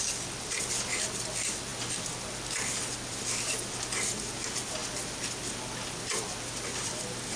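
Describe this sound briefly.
Light metallic clicks and taps of a steel Allen key turning a socket-head bolt in a cast-iron lathe bed, the key clinking against the bolt and bed as it is worked round and repositioned.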